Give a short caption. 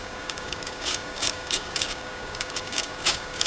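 Small metal clicks and taps from brass screws and nuts being unscrewed and handled on an LCR meter's test fixture, coming irregularly, with a faint steady high tone underneath.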